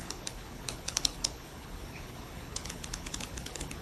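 The pages of a thick photobook being riffled quickly by hand, making quick runs of faint paper flicks and clicks.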